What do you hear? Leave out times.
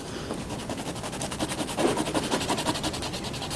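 Pen tip scratching over tracing paper in quick short strokes as drawings are traced over for transfer, faint.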